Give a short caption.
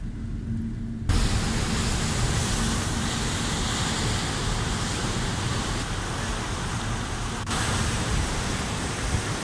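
A car driving on a road.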